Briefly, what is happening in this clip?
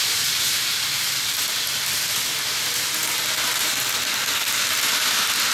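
N-scale model train running on track: a steady rushing hiss of wheels and running gear.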